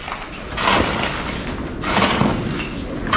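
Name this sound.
construction work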